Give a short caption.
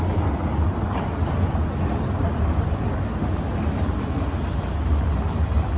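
Street traffic with a heritage streetcar approaching along the avenue: a steady low rumble with no distinct events.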